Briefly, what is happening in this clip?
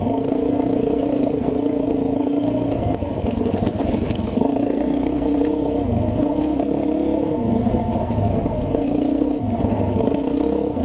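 Dirt bike engine running under constantly changing throttle.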